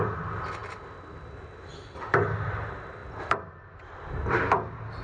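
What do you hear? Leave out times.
Squash rally.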